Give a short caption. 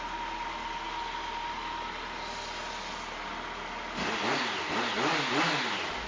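Kawasaki Concours 14 (ZG1400A) inline-four engine idling steadily.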